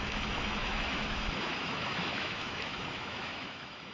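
Steady lake-water ambience, a soft even wash like lapping water and light wind, whose low rumble drops away about one and a half seconds in before the whole thing fades out.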